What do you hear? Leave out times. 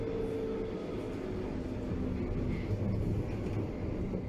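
Berlin U-Bahn Baureihe H (H97) train heard from inside the passenger car: a steady rumble of wheels on track, with the drive's whine drifting in pitch.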